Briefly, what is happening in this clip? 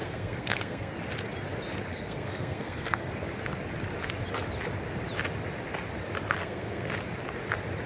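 Outdoor ambience of small birds chirping over a steady low hum.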